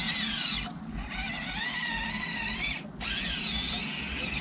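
Electric motor and gears of an Axial 1/24-scale Ford Bronco RC truck whining, rising and falling in pitch with the throttle. The whine cuts out briefly about a second in and again about three seconds in.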